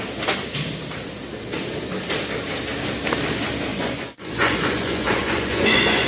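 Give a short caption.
Metal-working noise in an auto-rickshaw factory, heard over several short cuts: hammering on metal over a steady hiss.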